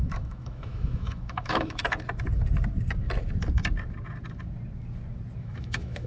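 Scattered light clicks and small rattles of hand tools and plastic parts being handled during work in a car's engine bay, a cluster of quick clicks about two seconds in, over a steady low hum.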